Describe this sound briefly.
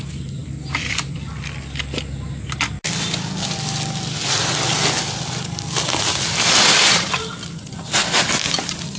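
Hands-on soil work: scattered crunches and rustles of soil and a woven plastic sack being handled.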